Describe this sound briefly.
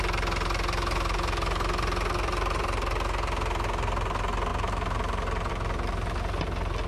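1959 Fordson Power Major's 3.6-litre four-cylinder diesel engine running steadily under load as it pulls a three-furrow mounted plough through the soil.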